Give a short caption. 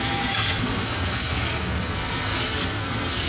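Noodles stir-frying on a large flat iron griddle: a steady sizzling hiss, with a few faint clinks and scrapes of metal spatulas as the noodles are tossed.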